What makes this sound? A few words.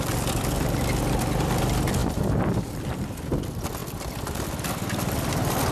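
go-kart engine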